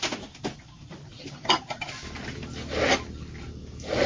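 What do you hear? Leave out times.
Scattered knocks and clatter of things being handled on a bamboo raft deck.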